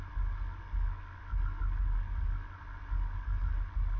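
Steady low hum and rumble of the recording's background noise, with faint steady tones above it and no distinct events.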